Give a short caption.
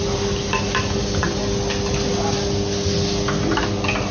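A few scattered light clinks of metal cooking utensils at a teppanyaki grill, over a steady hum and hiss.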